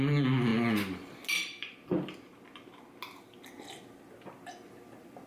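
A man's long hummed 'mmm' of enjoyment with a wavering pitch, mouth full of chocolate cake, for about the first second. Then a click and a knock, and faint small sounds of swallowing as he drinks a glass of milk.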